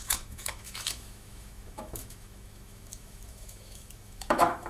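Small handling sounds of sewing: a few light clicks and rustles as a needle and thread are handled and thread is drawn off a reel, then a louder, sharper clatter about four and a half seconds in.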